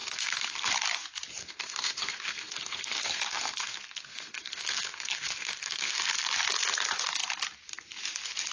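Clear plastic bag full of small zip-lock bags of diamond-painting drills crinkling as hands squeeze and turn it, in three spells of crackling with short pauses between.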